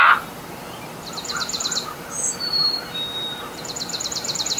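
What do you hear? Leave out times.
Woodland songbirds calling in spring.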